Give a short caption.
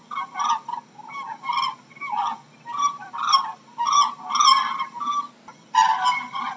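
Cranes calling.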